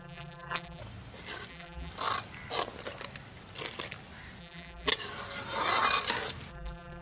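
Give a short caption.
Long metal ladle stirring curry gravy in a large metal pot, scraping and clinking against the pot's sides in short, irregular strokes.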